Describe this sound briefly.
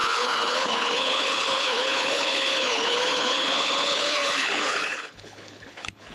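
Greenworks Pro 80V cordless electric chainsaw cutting into a fir trunk.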